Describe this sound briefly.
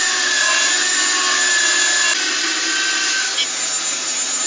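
Bandsaw cutting a hardwood blank, a steady sawing sound with a high whine.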